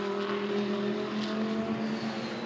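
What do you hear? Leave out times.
GT race cars passing one after another, engines revving hard. The engine notes climb as the cars accelerate out of corners and drop as they downshift.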